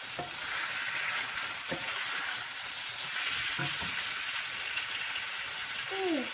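Chicken pieces frying in a pan, a steady sizzling hiss, with a few light knocks of a knife slicing green pepper on a wooden cutting board and a short falling squeak near the end.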